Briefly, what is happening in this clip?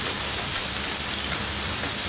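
Automated relay assembly machine running: a dense, steady rattle and hiss over a low hum, from its vibratory bowl feeders shaking small metal parts and its pneumatic stations.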